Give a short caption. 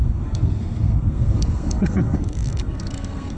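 A spinning reel is cranked against a hooked plecostomus, with three short bursts of buzzing from the drag as the fish takes line: the drag is set too loose. A steady low rumble of wind on the microphone runs underneath.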